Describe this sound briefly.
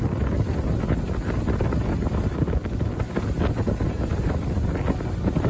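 Rigid inflatable boat running at speed: heavy wind buffeting on the microphone over the steady rush of water and spray along the hull and the drone of the outboard engine.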